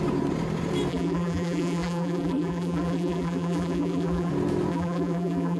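Tyre-changing machine's motor running steadily while a motorcycle tyre is worked over the rim on its turntable: a loud, even mechanical drone with a faint high tone over it.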